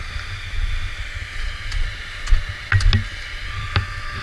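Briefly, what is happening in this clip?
Skis sliding and turning on packed snow with wind rumble on the microphone: a steady hiss of the skis on the snow.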